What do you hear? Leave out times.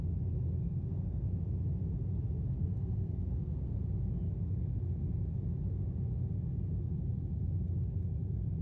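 Jet airliner cabin noise: a steady, loud low rumble of the engines and the airflow along the fuselage, unchanging throughout.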